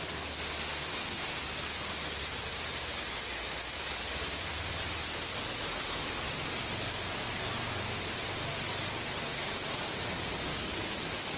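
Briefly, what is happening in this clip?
Steady rain falling on rooftops and wet pavement, an even hiss with no letup.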